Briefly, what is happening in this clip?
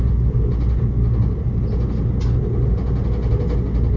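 Amtrak Cascades passenger train running at speed, heard from inside the coach: a steady low rumble of wheels on rail with light clicks.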